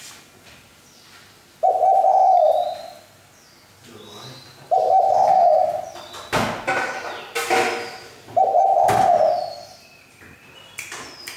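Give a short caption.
Female spotted dove cooing.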